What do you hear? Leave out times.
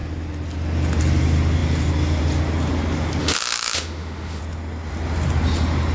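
Cordless drill motor run in several trigger pulls on a rebuilt 18 V lithium-ion battery pack.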